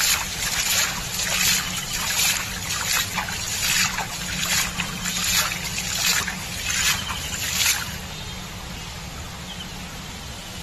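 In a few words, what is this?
water splashing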